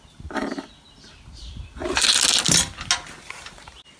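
Steel chain links rattling and clinking against a metal chain-holder plate and the body panel, one short burst about two seconds in lasting under a second.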